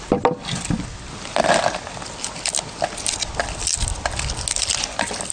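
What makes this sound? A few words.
knife chopping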